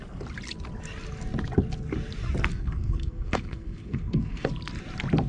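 Sea water splashing and lapping against a fishing kayak's hull, with scattered small knocks and splashes over a low wind rumble on the microphone.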